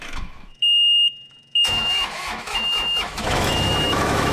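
John Deere 997 zero-turn mower's diesel engine started with the key: a high warning beeper sounds about a second in, then the engine turns over and starts just before two seconds in and keeps running, with the beeper chirping three more times over it.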